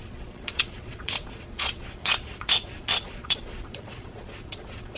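Small metal hand tools working on a chainsaw carburetor during disassembly. About eight short metallic clicks and scrapes come roughly two a second from about half a second in to three and a half seconds in, then fainter scattered ticks.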